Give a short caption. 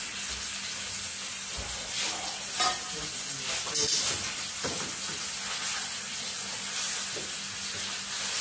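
Pot roast meat and vegetables sizzling steadily in a pan on a stove turned up high.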